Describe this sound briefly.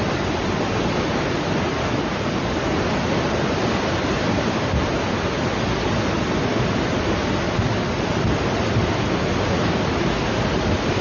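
Swollen, muddy river in flood after hours of heavy rain, its fast brown water rushing past in a steady, unbroken roar of turbulent flow.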